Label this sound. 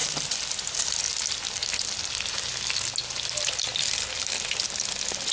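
deep frying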